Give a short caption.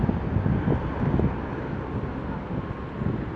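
McDonnell Douglas MD-82 jetliner rolling out after touchdown and braking heavily, its rear-mounted Pratt & Whitney JT8D engines giving a steady jet rush.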